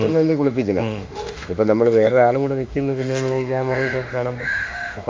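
A man talking in Malayalam, with short pauses between phrases.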